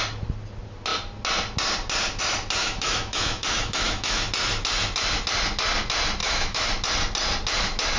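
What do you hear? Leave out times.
Hammer driving a steel roll pin through a Porsche 912 pedal cluster's pivot, in sharp metallic taps.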